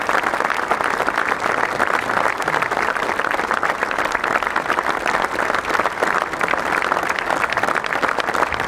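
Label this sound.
crowd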